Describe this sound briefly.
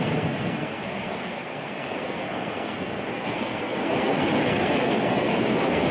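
Ocean surf: waves breaking and washing in.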